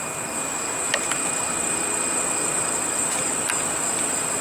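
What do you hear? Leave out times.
Steady high-pitched chirring of insects, with a fainter pulsing chirp beneath it and a few sharp clicks scattered through.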